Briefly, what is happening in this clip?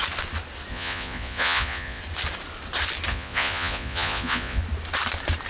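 Footsteps crunching and crackling through dry fallen leaves on a forest trail, in an uneven walking rhythm, over a steady high-pitched insect drone.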